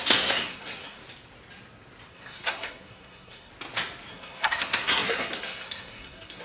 Soundscapes > Indoors
Gym machines and weights
This was recorded with an iPhone 14 Pro Recorded at the gym. Lots of sounds of machines and weights dropping, sounds like a warehouse or harbor.
loud, metallic, annoying